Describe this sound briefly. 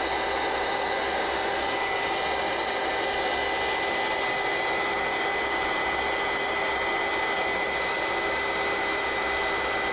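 Handheld heat gun blowing a steady rush of hot air with a motor whine, drying a watercolour wash.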